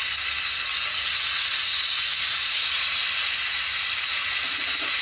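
Prawns frying in hot butter with garlic, onion and pepper masala in a frying pan: a steady sizzling hiss.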